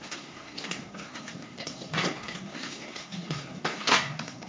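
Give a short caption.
Three-month-old poodle puppy worrying a newspaper on a wooden floor: irregular rustling and scraping of the paper, broken by several sharper crackles.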